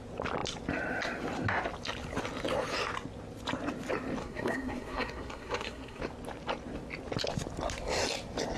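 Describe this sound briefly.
A person chewing and biting food, with crunches.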